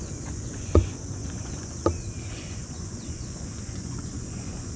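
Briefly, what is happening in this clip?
Steady high-pitched insect chorus.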